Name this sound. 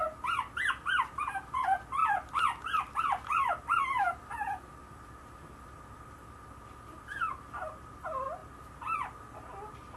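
puppy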